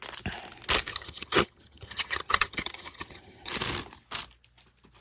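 Baseball card pack wrapper being torn open and crinkled in hand: a quick run of short tearing and crinkling noises that dies away in the last second.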